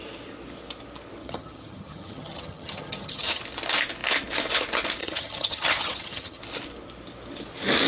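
A 2019 Panini XR Football card pack's shiny wrapper being torn open by hand: a run of crinkling tears from about three to six and a half seconds in. Near the end comes one short, loud swish as the stack of cards is pulled out and handled.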